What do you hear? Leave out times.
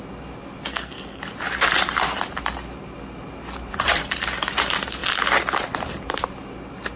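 Small plastic zip bags crinkling as they are handled and shuffled, in irregular bursts with short pauses between.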